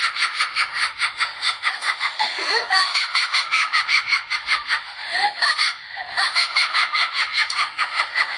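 A man's exaggerated evil laugh: rapid, high-pitched cackling in quick even pulses, breaking off briefly about five and a half seconds in and again shortly before the end.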